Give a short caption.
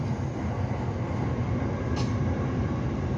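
Electric train running, heard from inside the carriage.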